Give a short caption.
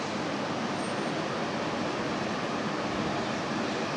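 Aoimori Railway 701 series electric train at the platform, its steady running noise filling the air.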